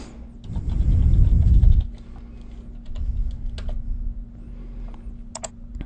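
Keys pressed on a computer keyboard close to the microphone: a stretch of dull thudding in the first two seconds and a pair of sharp clicks near the end, over a steady low hum. The key presses are the Windows key + U shortcut that opens the Windows 7 On-Screen Keyboard.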